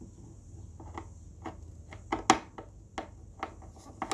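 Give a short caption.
A Phillips screwdriver working a screw out of a subwoofer cabinet: scattered small clicks, scrapes and knocks of the tool on the screw and panel.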